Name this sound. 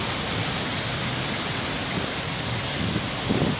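street traffic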